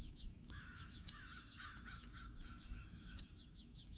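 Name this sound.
cardinal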